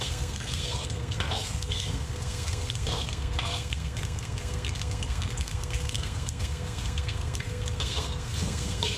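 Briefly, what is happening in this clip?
Green peppers sizzling and frying in hot oil in a steel wok, stirred and tossed with a metal wok ladle that clinks and scrapes against the pan, over the steady low rumble of a commercial wok burner.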